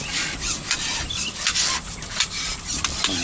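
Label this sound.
fish splash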